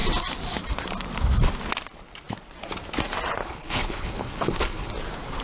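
Footsteps on a muddy, leaf-covered woodland path: an irregular run of crunches, clicks and knocks as someone walks with the camera swinging.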